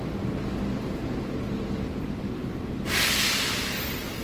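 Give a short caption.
E500-class electric locomotive standing with its equipment humming steadily.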